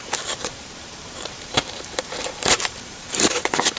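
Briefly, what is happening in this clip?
Hands handling small plastic objects and packaging: scattered light clicks and knocks.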